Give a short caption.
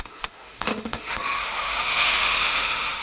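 Handling noise from a webcam being carried and moved about.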